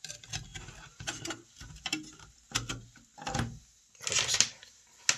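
A plug-and-play ISA sound card being handled and pushed into an ISA edge-connector slot: a run of irregular scrapes, clicks and knocks, with a sharp click near the end.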